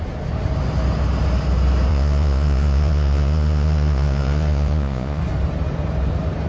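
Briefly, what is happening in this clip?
BS6 diesel bus engine running under load, heard from the driver's cabin.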